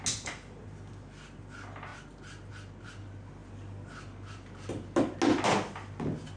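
Saddler's hand-stitching and handling of leather: a few sharp clicks about half a second in, then a louder flurry of rubbing and knocking near the end as thread is pulled through a black leather saddle part. A steady low hum runs underneath.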